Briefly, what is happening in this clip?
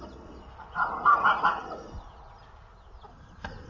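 Farmyard poultry calling.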